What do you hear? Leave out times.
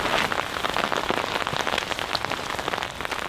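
Freezing rain falling steadily, with many separate drops ticking sharply and irregularly on a nearby surface.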